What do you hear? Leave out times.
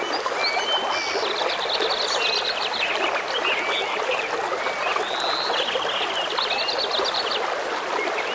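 Steady rush of heavy rain splashing.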